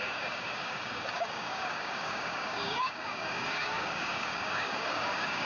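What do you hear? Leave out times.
Steady wash of ocean surf breaking on a sandy beach, with faint distant voices of people in the water.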